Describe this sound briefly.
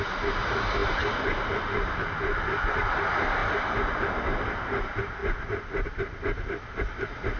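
Steady rushing road and wind noise from a moving ride, with a constant hum and fast, even rattling throughout.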